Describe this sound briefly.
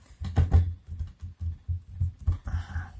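Hands pressing and tapping a polymer clay cane block on a plastic cutting mat to square it up: an irregular string of dull low thumps with a few sharper clicks.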